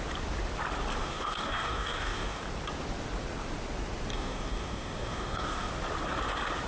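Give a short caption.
A large hooked channel catfish thrashing and rolling at the water's surface, splashing in two bouts, with a few sharp clicks and knocks in between.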